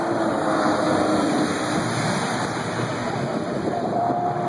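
Yamaha Exciter jet boat running at speed and carving a hard turn: a steady engine drone whose pitch shifts, over a constant rushing noise.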